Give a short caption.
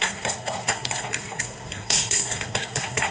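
Metal utensil beating raw eggs in a bowl, a quick steady run of clicks as it strikes the bowl, with a few louder knocks.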